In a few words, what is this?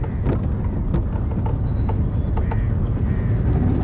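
boat engine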